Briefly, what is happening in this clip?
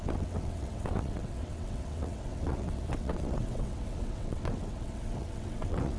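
Wind buffeting the phone's microphone from a vehicle travelling at speed, over a low steady road and engine rumble with a faint steady whine.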